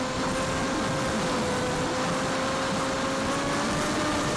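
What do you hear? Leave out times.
An FPV model aircraft's motor and propeller heard from its onboard camera: a steady hum over a loud rush of air.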